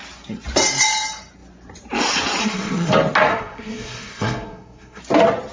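A cardboard box and its packing being handled while a microwave is lifted out: scraping and rustling with several knocks, the sharpest one near the end.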